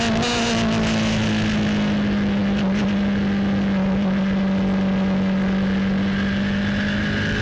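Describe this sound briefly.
Onboard engine note of a Norma MC20F sports prototype, over heavy wind and road noise.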